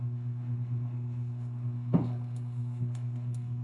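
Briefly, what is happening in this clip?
A steady low electrical hum.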